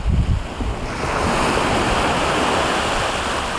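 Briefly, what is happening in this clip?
Small waves breaking and washing up a sandy beach, with wind buffeting the microphone.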